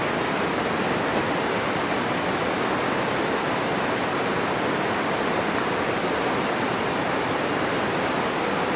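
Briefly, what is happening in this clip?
Whitewater river rapids rushing, a steady, unbroken noise of water.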